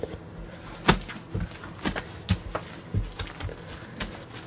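A hand kneading and pressing a large mound of mixed slime and floam packed with tiny foam beads: soft squishes and irregular crackling pops, the sharpest about a second in.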